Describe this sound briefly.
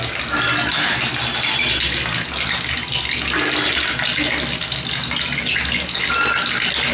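Water running from a tap or pipe into a plastic mug and spilling over into a drum of standing water: a steady trickle with small splashing and dripping sounds.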